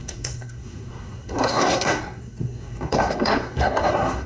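Tabletop handling noise: a few light clicks, then two short spells of clattering and rustling, as trading cards and card supplies are moved and set out.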